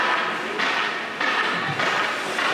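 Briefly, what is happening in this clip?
Voices of players and spectators calling out in a rink, with scattered knocks and clacks of sticks on ice.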